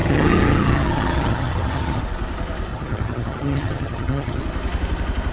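Motorcycle engine running at low revs with a rapid, even firing rhythm. It grows louder for about a second near the start, then settles back.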